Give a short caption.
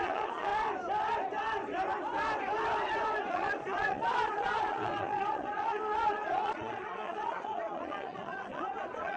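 A packed crowd of fans shouting and calling all at once, many voices overlapping.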